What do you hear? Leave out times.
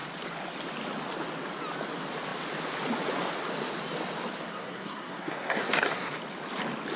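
Steady wash of surf from the sea at low tide, an even hiss with no rhythm.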